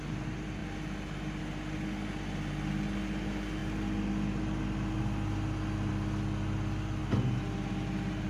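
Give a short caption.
Kioti DK6010 compact tractor's diesel engine running steadily as its loader bucket pushes soil.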